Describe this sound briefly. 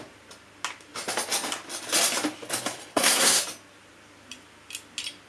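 Metal garlic press and metal spoons clinking and scraping together as crushed garlic is pressed and scraped out.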